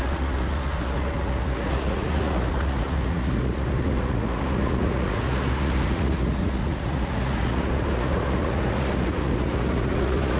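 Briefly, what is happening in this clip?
Steady rumble of a moving car's road and engine noise, with wind buffeting the microphone.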